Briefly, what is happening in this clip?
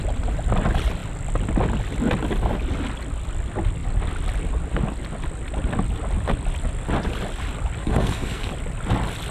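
Kayak moving across open water, with wind buffeting the microphone in a heavy, steady rumble and water splashing against the hull in irregular slaps.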